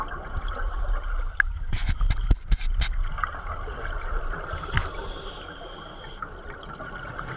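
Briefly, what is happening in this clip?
Scuba divers breathing through their regulators, heard underwater.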